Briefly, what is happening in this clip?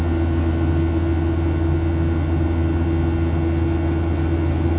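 Cabin noise of a Boeing 737-700 in flight: the steady drone of its CFM56-7B turbofan engines and the rush of air, a deep hum with several steady whining tones above it, heard from inside the cabin.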